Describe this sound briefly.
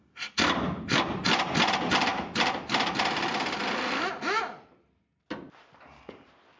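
Pneumatic impact wrench hammering on crusty, rusted bumper bolts.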